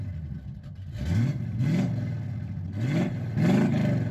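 Car engine revved in about five quick blips, each rising in pitch and dropping back, over a steady low idle.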